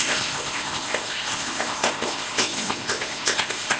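Flour-coated boneless chicken pieces sizzling in hot refined oil in a stainless steel kadai as a slotted spatula stirs them: a steady hiss with scattered clicks.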